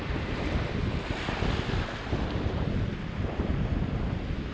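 Ocean surf washing through the shallows, mixed with heavy wind buffeting the microphone as a steady rumble.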